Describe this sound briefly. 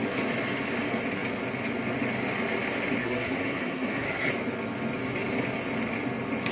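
Optimum D180 x 300 mini lathe running, its spindle turning a cutter in a drill chuck against a metal workpiece: a steady motor and gear whine with hum.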